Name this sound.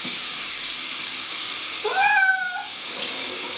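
cat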